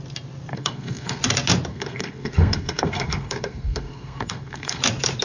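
Hand pop rivet gun being squeezed in repeated pumps, giving a series of sharp, irregular metallic clicks as it pulls a pop rivet through a steel L channel and ceiling T-bar.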